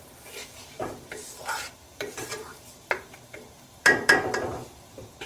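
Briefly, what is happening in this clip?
Wooden spatula stirring and scraping a thick onion-tomato masala around a nonstick pan in irregular strokes.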